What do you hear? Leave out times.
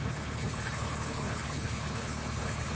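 Power unit of a mobile hydraulic scrap-car baler running steadily: a continuous low engine-and-pump hum with even machine noise over it.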